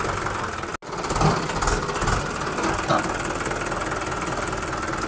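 Diesel tractor engine running steadily. The sound cuts out for an instant about half a second in. Three short, louder knocks follow over the next two seconds.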